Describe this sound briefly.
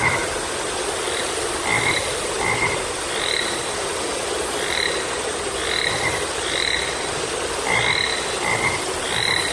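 Chorus of frogs calling: short croaks repeated in quick runs throughout.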